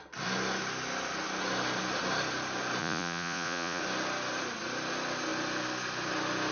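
Cordless drill boring into a dry wooden board: a short blip of the trigger, then the drill runs steadily for about seven seconds and stops abruptly near the end.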